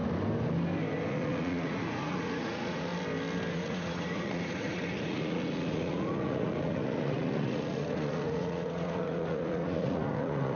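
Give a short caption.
Off-road 4x4 engines revving hard as the vehicles push through deep mud, pitch climbing and dropping again and again.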